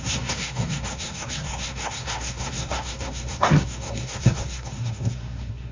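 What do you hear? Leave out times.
A drawing tool rubbed rapidly back and forth on paper, shading charcoal on a portrait.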